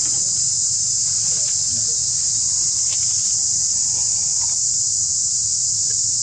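A steady, high-pitched drone of insects, likely cicadas, running unbroken, over a steady low rumble.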